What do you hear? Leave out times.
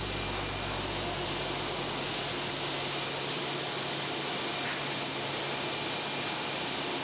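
Loud, steady din of paper mill machinery in the finishing area, a constant roar with a few faint steady whines on top.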